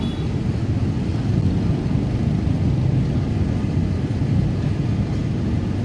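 Steady low rumble of vehicle engines, with a short horn toot right at the start.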